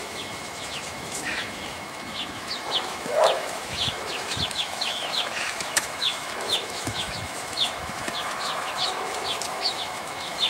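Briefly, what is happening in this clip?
Small birds chirping over and over.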